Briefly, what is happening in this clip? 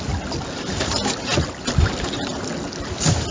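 A fishing net being hauled hand over hand over the side of a metal boat, water trickling and dripping off the mesh, with a few light knocks.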